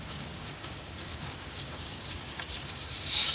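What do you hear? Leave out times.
Paper rustling and crinkling with small scattered taps as fingers roll a strip of paper tightly around a thin metal rod. There are a couple of sharper knocks on the table.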